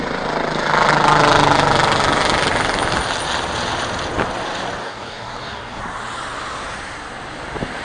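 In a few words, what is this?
helicopter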